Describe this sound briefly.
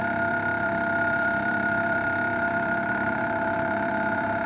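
John Deere excavator's diesel engine running steadily, a constant mechanical hum with several held tones.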